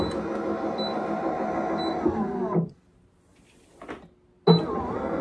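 Electric motor of an HTVRont Auto Press 2 automatic heat press running twice, about two and a half seconds each with a short pause between, as it drives the heat plate after being restarted.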